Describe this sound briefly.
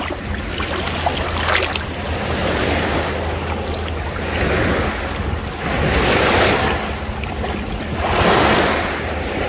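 Shallow sea water sloshing and small waves lapping close to the microphone, with wind rumbling on the microphone.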